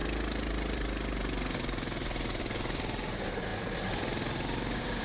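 Small single-cylinder mini bike engine running steadily at speed, with wind noise on the microphone.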